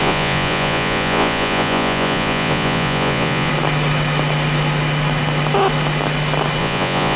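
Steady radio-static hiss with a low, even hum from the drone video's soundtrack played over the hall's speakers, and a brief pitched blip about five and a half seconds in.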